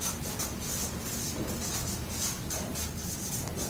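Marker writing on a paper flip chart: a quick run of short strokes as words are written out, over a low room hum.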